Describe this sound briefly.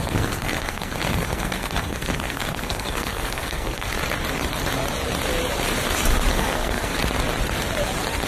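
Steady rain pelting pavement: a dense, even hiss dotted with the ticks of single drops.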